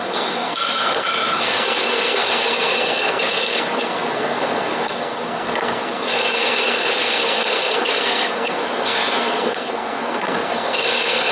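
Simco CNC-620R wire spring-forming machine cycling: its tool slides run with a high whine in three stretches of two to three seconds each, separated by short pauses and a few sharp clicks.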